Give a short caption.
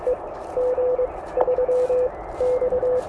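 Morse code (CW) from an Elecraft K1 transceiver: a single steady tone keyed on and off in dots and dashes over a constant band-noise hiss.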